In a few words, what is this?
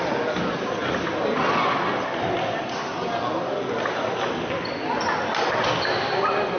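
table tennis ball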